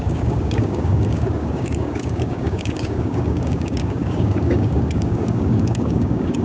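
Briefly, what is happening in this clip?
Low steady street rumble with irregular light metallic clicks and jingles throughout, from the dog's leash and collar as it is walked.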